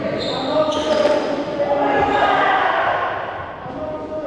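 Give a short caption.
Indistinct voices echoing in a large hall.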